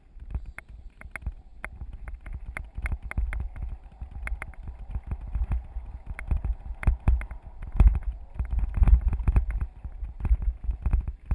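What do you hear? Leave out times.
Mountain bike rolling over a rough gravel forest road, heard from an action camera on the bike or rider: a steady run of irregular knocks and rattles as the tyres and frame jolt over the stones, with wind rumble on the microphone.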